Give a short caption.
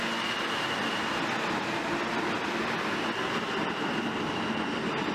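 New York City subway train pulling out of an underground station, giving a loud, steady rumble of wheels on rail with a high electric whine over it.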